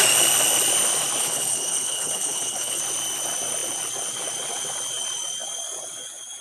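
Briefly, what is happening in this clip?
Ninja mini chopper's motor running, blending pancake batter that has whole oats in it, with a steady high-pitched whine.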